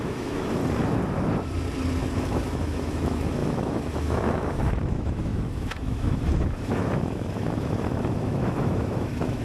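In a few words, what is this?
motorcycle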